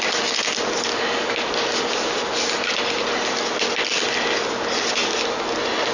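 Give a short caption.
Hands shifting puff-pastry hand pies around on a parchment-lined sheet pan.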